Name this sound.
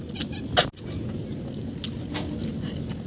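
duck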